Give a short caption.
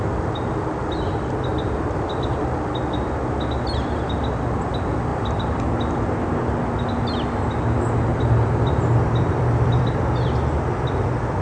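Outdoor rural ambience.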